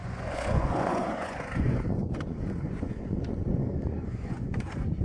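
Skateboard wheels rolling over concrete with a steady rumble, and a few short clicks as the board passes over bumps or joints.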